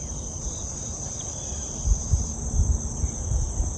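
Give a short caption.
Steady high-pitched insect chirring that goes on throughout.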